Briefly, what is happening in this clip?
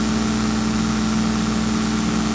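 A steady hum with a few fixed tones, unchanging throughout.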